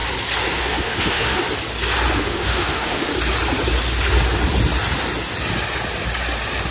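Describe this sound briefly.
Water cascading from a tiered stone fountain into its basin, a steady splashing rush.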